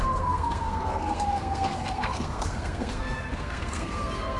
The carillion of the Saint Peter and Pavel Catedral at Vysehrad.
12 March 2011